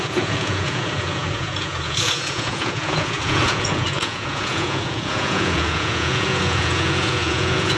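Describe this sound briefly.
A vehicle driving on a road, heard from inside: steady engine and road noise.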